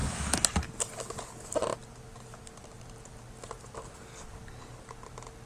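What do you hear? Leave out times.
Cardboard model box handled close to the microphone.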